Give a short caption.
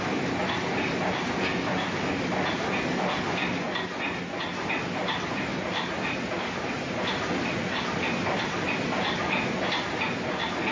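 720 hp triple-expansion steam engine of a steam suction barge running steadily. Its moving rods and valve gear make a regular ticking over an even mechanical noise.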